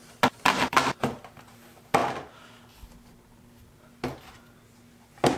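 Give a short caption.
Cardboard jigsaw puzzle pieces rustling and clattering as hands stir and sort them in their box.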